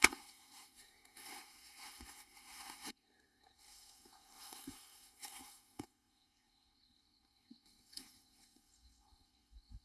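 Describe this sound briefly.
Metal hoe blade chopping into dry, clumpy soil.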